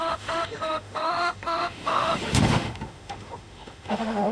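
Hens clucking in a quick run of short, repeated calls, with one loud thump about two and a half seconds in, then more clucks rising and falling in pitch near the end.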